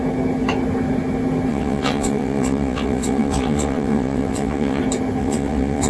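Computer mouse clicking, about a dozen short sharp clicks at an uneven pace, over a steady low hum.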